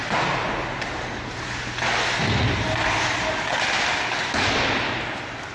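Ice hockey play: skate blades scraping and stopping on the ice, with a series of sharp knocks and thuds from sticks, puck and players. A heavy low thud comes about two and a half seconds in, and the sharpest crack about four and a half seconds in.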